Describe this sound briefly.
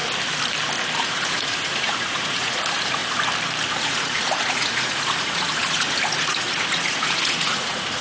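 Steady rain falling on a flooded concrete patio and soaked lawn.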